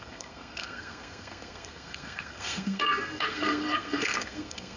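Green banana slices frying in oil in an iron kadai, a faint even sizzle, then about three seconds in a quick run of metallic clinks and scrapes as the slotted spoon knocks against the pan.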